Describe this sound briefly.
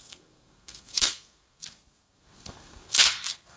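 Wood cracking and popping.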